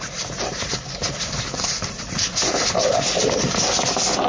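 A wet, soapy cotton swab scrubbing the fabric lining of a pencil case, with quick irregular rubbing strokes and small knocks. The rubbing grows louder in the second half.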